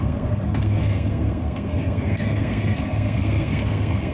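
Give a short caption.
A steady low hum with a few faint, sharp clicks and clinks scattered through it.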